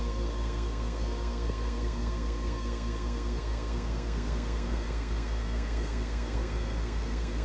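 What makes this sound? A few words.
machinery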